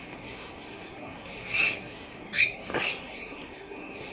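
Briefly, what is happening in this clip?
Birds calling.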